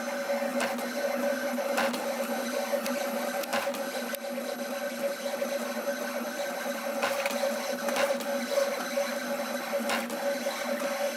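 USCutter SC2 vinyl cutter/plotter drawing with a pen: its stepper motors whine steadily as the carriage and paper rollers move, with occasional sharp clicks.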